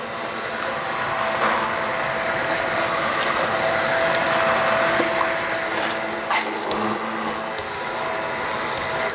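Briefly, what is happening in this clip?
KitchenAid immersion blender pureeing cooked butternut squash soup in a pot.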